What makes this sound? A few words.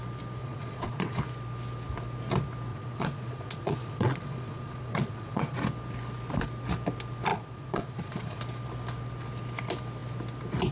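slime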